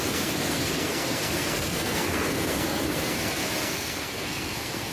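Steady rush of sea surf washing onto the beach, with wind on the microphone; it swells slightly about two seconds in.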